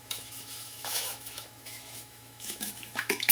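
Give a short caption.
Handling noises of a stretched canvas being tilted and set down on a paper-covered work table.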